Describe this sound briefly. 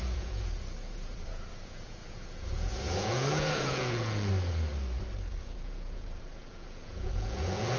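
2023 Mazda CX-5 Skyactiv turbocharged 2.5-litre four-cylinder heard through its stock exhaust.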